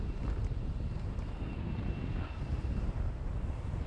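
Wind buffeting the microphone steadily while sailing a windfoil board at speed, with water rushing past underneath. A faint, steady high whistle runs beneath it.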